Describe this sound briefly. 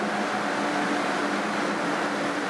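Porsche Boxster S on a chassis dynamometer coasting down with the clutch held in after a full-throttle pull: a steady whine and rumble of the tyres and dyno rollers spinning down, one tone slowly falling in pitch.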